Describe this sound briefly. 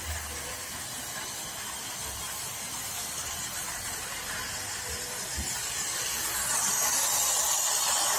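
Toy trains running on plastic track.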